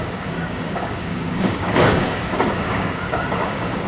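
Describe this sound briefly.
JR West 223 series 2000-subseries electric train (Toshiba IGBT inverter) running at a steady speed, heard inside the car as a steady low hum and rumble.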